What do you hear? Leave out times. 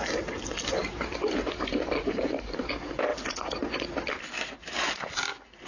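Close-miked chewing and wet mouth sounds from eating a soft, cream-filled crepe: a fast, irregular run of small sticky clicks and smacks, with two brief pauses.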